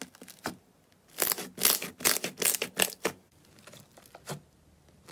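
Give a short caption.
Slime being pressed and squeezed by hand.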